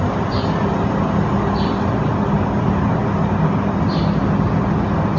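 Saijo Denki air conditioner outdoor unit running: a steady low hum with the rushing air of its metal-bladed condenser fan.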